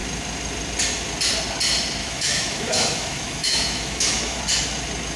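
Mitsubishi L300 Euro 4 diesel engine idling steadily in the background. About half a second in, a run of about eight short, sharp bursts of high hiss starts at uneven spacing and stops about a second before the end.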